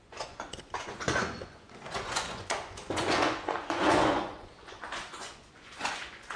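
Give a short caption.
Footsteps crunching and scraping through fallen plaster, broken wood and rubble, with clattering knocks of debris.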